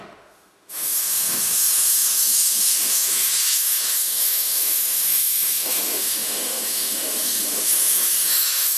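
Compressed-air blow gun hissing steadily as it blows sawdust off a freshly chainsaw-milled Douglas fir burl slab. It starts about half a second in, after a brief click.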